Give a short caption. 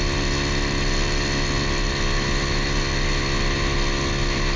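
Single-cylinder four-stroke 125cc pit-bike engine in a 1981 Honda ATC70 mini three-wheeler, running at a steady cruising speed, with wind buffeting the microphone.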